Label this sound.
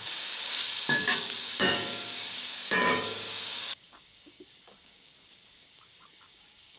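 frying pan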